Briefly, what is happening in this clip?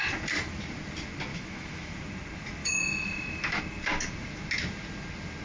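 Scattered sharp clicks and knocks inside a VIRM train's driver's cab.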